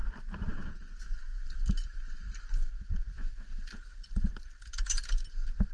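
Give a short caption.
Climbing gear jangling and clicking, with rope and gloves scraping and knocking against a palm trunk in irregular bursts.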